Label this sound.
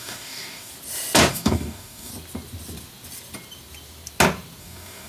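valve spring compressor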